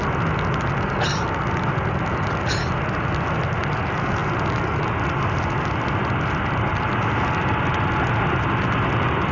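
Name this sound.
jet engine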